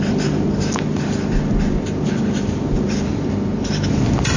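Marker pen writing on paper: faint, short strokes as a chemical formula is written out.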